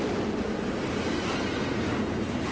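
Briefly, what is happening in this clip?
A diesel freight train's horn sounds as the locomotive passes.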